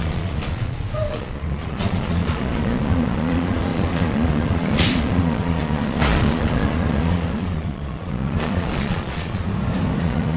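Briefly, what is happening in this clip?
Garbage truck engine running with a steady low rumble.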